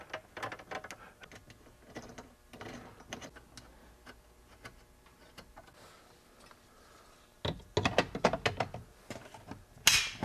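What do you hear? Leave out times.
Small metal clicks and scrapes as an Allen key drives screws into an aluminium quick-release bracket. Later comes a run of knocks.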